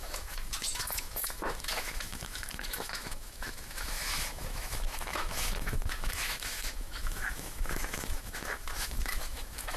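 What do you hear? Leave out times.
Tubeless road bike tire being worked onto the rim by hand: the rubber bead rubs and scrapes against the rim, with irregular clicks and knocks as the tire and wheel are handled.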